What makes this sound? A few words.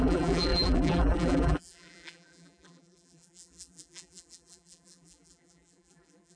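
rumble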